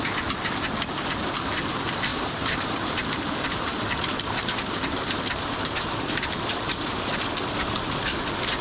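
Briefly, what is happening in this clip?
Water gushing steadily from a tubewell's outlet pipe into a brick tank, with the even rhythmic beat of the old black diesel engine that drives the pump running under it.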